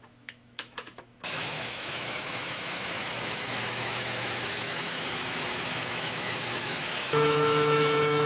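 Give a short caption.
Workshop sounds: scattered short bursts and knocks of tools and wood being handled.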